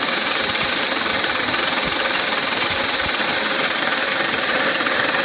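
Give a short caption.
CNC milling machine with its spindle running and an end mill cutting clear plastic in a clean-up pass after the rough cut, a steady high whine over even cutting noise.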